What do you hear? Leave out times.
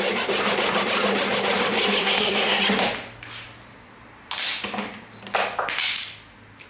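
A file rasping a wooden handle clamped in a bench vise.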